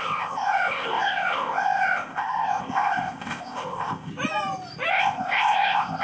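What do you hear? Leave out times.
A litter of puppies whining and crying together, loud, with many short cries rising and falling in pitch and overlapping one another.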